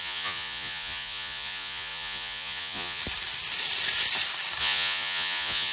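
Chopped onions sizzling steadily in hot ghee in an iron kadhai, with a metal ladle stirring them and now and then scraping or tapping the pan.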